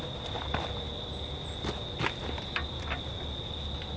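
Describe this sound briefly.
A steady, high-pitched insect chorus over a low rumble, with scattered sharp clicks and knocks, some coming in quick short runs.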